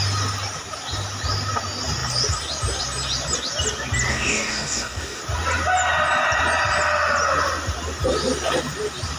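Birds calling: a run of quick, high falling chirps, then one loud drawn-out call lasting about two seconds past the middle.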